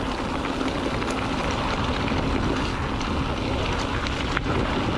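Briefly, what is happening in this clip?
Wind buffeting the microphone while riding an electric bike, with a steady low hum underneath.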